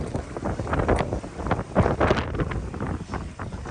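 Wind buffeting the microphone: an irregular, gusty rumble, heaviest in the low end, with uneven surges throughout.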